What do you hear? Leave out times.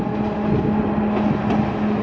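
Commuter train passing: the locomotive's engine gives a steady drone with a few held tones, over the rumble of the train and light clicking of wheels on the steel rail bridge.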